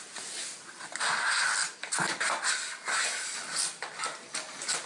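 A glue board being slid into the metal housing of an MGI wall-mounted insect trap and the housing handled: a scraping slide from about one to two seconds in, then several sharp clicks and knocks.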